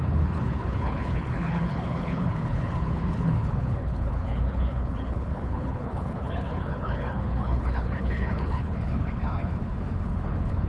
Puerto López, Meta, Colombia - Rio metica
A cargo ship is being parked on the riverside of Metica's river.
For a better audio resolution and other audios around this region take a look in here:
José Manuel Páez M.